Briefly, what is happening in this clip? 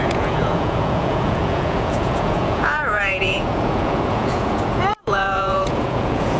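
Steady road and engine noise inside a car cabin at highway speed.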